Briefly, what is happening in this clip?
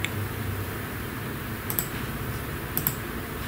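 Computer mouse button clicking about a dozen times at irregular intervals, each a short sharp click, over a faint steady low hum.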